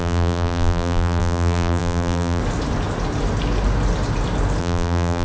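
Pork and liver stew with vinegar simmering in a pot on a gas stove: a steady soft bubbling and sizzling with faint scattered pops, over a steady low hum.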